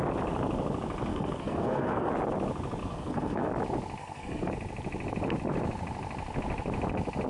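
Wind buffeting the microphone in gusts, swelling and fading, with a brief lull about three and a half seconds in.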